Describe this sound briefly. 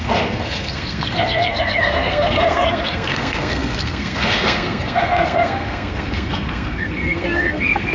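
Outdoor ambience with birds chirping in short quick series. A held mid-pitched call sounds a few times in the distance.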